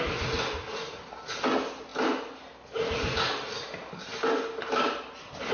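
Metal tools and parts clanking: a series of irregularly spaced sharp metallic clinks, each ringing briefly.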